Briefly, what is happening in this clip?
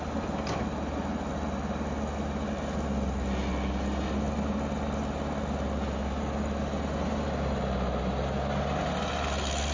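Diesel engine of a Caterpillar tracked hydraulic excavator running steadily as it digs and loads soil.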